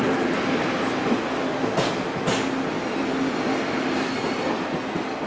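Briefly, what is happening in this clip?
Passenger coaches of a departing Taiwan Railways train rolling past close by: a steady, loud rumble of steel wheels on rail, with a sharp clack now and then as wheelsets cross the rail joints.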